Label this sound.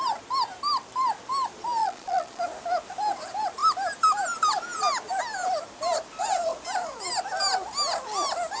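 puppy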